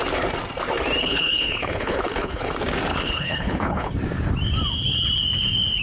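Mountain bike disc brakes squealing in repeated high-pitched squeals, each about half a second to a second long, over the steady rumble of wind and tyres and the clatter of the bike hitting steps and bumps.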